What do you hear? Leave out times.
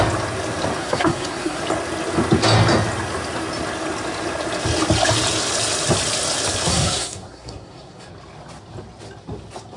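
Water running steadily from a tap, with several sharp knocks and clatters over it.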